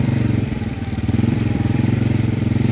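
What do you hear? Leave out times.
Quad bike engines running: a small engine revving up and down.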